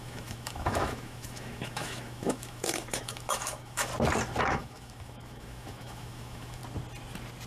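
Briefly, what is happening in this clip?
Hands handling and fitting strips of corrugated cardboard: scattered rustles, scrapes and small clicks, with a few louder clusters of knocks, over a steady low hum.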